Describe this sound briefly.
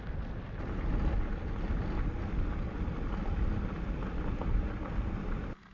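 Wind rumbling over the microphone and tyres rolling on a gravel road while a loaded bikepacking bike is ridden.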